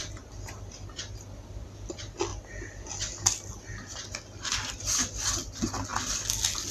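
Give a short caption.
Close-miked eating by hand: chewing and biting of puri, potato curry and raw green chilli, with wet mouth sounds and many short sharp clicks and crunches.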